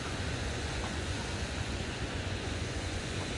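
Steady rushing of running water, an even hiss that holds level throughout.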